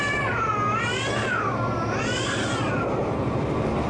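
Diesel railcar running along the track, a steady rumble heard from inside the carriage. Over it a high, wavering tone swoops up and down in phrases of about a second and a half.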